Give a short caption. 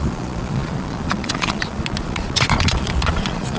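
Handling noise from a handheld camera.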